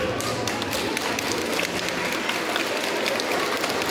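Audience applauding, many quick hand claps together.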